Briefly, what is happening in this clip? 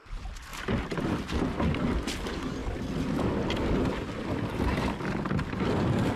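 Loaded kayak being hauled by hand through shallow water onto a gravel bar: the hull scrapes and grinds over river rocks, mixed with water sloshing and splashing steps.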